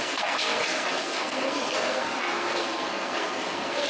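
Shop room tone: a steady background hiss with faint distant voices and a few light clicks of small bottles being handled.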